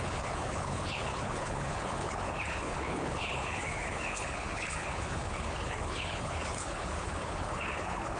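Small birds chirping now and then, short high calls, some with a brief held note, over a steady low outdoor background.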